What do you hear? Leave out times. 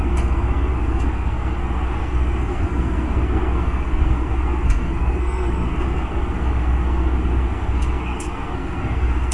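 Steady low rumble and hiss of background noise, with a few faint clicks scattered through it.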